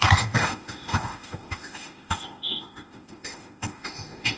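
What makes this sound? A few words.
clicks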